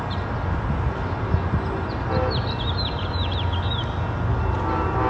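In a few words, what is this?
train horn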